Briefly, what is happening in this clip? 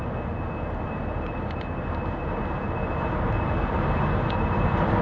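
Steady drone of the hopper dredger Reimerswaal's engines and machinery as the ship passes close by.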